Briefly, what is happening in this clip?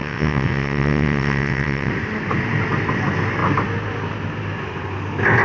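Kobelco SK200-8 excavator travelling on its steel crawler tracks: the Hino four-cylinder diesel runs steadily under a continuous clanking of the track links and rollers, with a squeak from the undercarriage later on.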